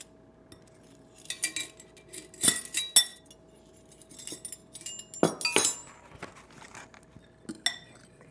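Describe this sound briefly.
Metal spoon clinking and scraping against a glass mixing bowl while stirring flour and dry ingredients, in irregular clusters of sharp clinks.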